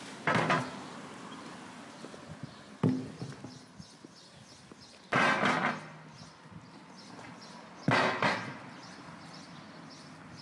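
A heavy rubber tractor tyre being flipped and dropped on concrete: sharp thuds about half a second in, at about three seconds and right at the end, with two longer noisy rushes of sound in between.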